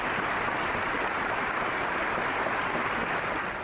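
Large audience applauding steadily, a dense continuous wash of clapping hands that cuts off suddenly just before the end.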